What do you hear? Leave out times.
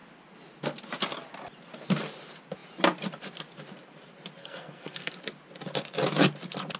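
Handling things on a cluttered tool cart.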